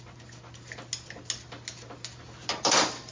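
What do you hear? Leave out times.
Steel tools and bearing-puller parts clinking and knocking together as a puller is set up on a CVT pulley.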